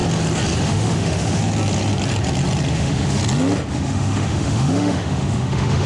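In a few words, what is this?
truck engine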